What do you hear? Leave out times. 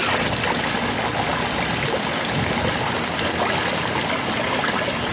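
Steady splashing trickle of water spilling from a raised spa over its edge into a swimming pool.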